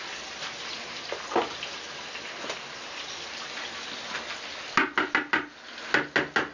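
Steady sizzling hiss of rib-eye steak frying in a pan. About four and a half seconds in it gives way to a quick run of roughly eight sharp knocks and clatters over two seconds.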